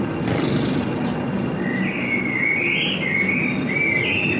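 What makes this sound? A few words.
sparrow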